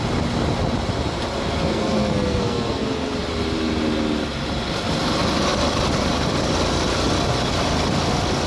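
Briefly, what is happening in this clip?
Motorcycle under way with its engine note rising and falling with the throttle, under a steady rush of wind on the microphone, which grows hissier at times.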